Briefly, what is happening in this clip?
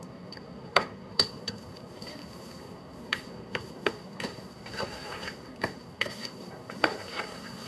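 Boiled spaghetti being tossed with cod roe in a white plastic colander-bowl: scattered clicks and knocks of a utensil against the bowl.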